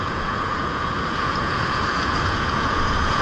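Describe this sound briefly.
Rushing whitewater of a creek running high (about 1,600 cfs), heard from a kayak in the rapids: a steady loud rush of waves with uneven low buffeting on the microphone.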